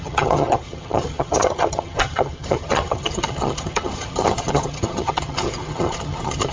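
Metal bolts clinking and tapping against a plastic battery tray as it is fastened down by hand, a string of irregular light clicks.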